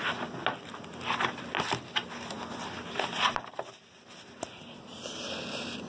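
Pages of a paperback book being flipped by hand: quick paper flicks and rustles for about three and a half seconds, ending in one sharp snap, then a soft brushing rustle of paper near the end.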